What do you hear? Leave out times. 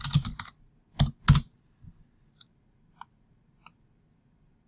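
Typing on a computer keyboard in bursts.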